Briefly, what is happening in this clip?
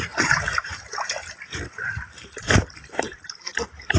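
Sea water sloshing and slapping against the sides of a small wooden outrigger canoe, with irregular short knocks and splashes.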